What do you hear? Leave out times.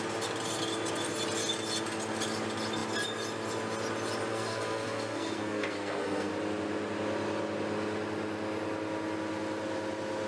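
Heavy diesel demolition excavators running steadily.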